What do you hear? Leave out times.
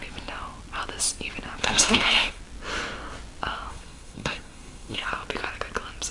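A woman whispering close to the microphone, breathy and unvoiced, with scattered small clicks between the words.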